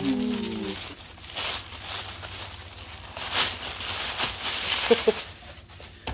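Tissue paper rustling and crinkling in uneven handfuls as it is pulled off new sneakers in their box. A brief hummed voice sound in the first second.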